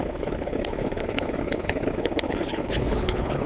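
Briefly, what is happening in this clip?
Steel spoon stirring popcorn kernels and butter in a steel kadhai, giving irregular clinks and scrapes against the pan, over the steady low roar of the gas burner.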